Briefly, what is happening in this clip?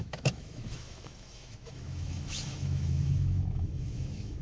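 Lexus UX heard from inside the cabin.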